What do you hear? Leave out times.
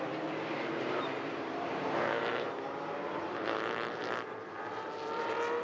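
A pack of race cars accelerating together, many engines revving up through the gears at once, their pitches rising and overlapping.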